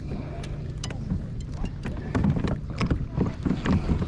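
A bass being brought to a kayak: scattered clicks and knocks from the tackle, and the fish splashing at the surface, over wind on the microphone and a low steady hum.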